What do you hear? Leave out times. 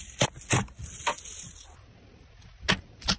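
Hands squeezing and kneading a foam-bead slime (floam), giving a dense run of crunchy crackling clicks.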